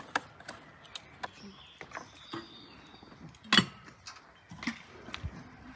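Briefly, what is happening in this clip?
Scattered metallic clinks and knocks as the parts of a metal samovar are handled.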